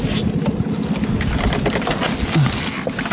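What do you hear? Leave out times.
Irregular knocks, clicks and rustling from people moving about and handling nets, sacks and bamboo poles on a bamboo fish corral. Under it runs a low rumble with a faint steady hum, with wind on the microphone.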